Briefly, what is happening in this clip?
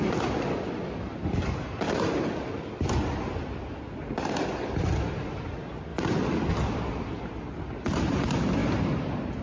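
Aerial fireworks display: a dense, continuous barrage of shell bursts, with many sharp bangs over a steady crackle and rumble.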